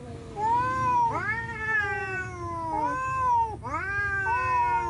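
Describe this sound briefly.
Two orange tabby cats caterwauling at each other in a standoff: a long run of drawn-out, wavering yowls that rise and fall in pitch, at times overlapping, the threatening cries cats trade before a fight.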